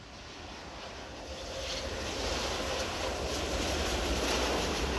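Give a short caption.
Boeing 777 jet engines at takeoff thrust as the airliner passes.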